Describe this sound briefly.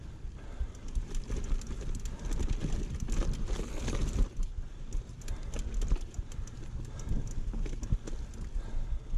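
Giant mountain bike ridden over rough dirt singletrack. Tyres rumble on the ground, and the frame and chain clatter irregularly as the bike rolls over roots and rocks.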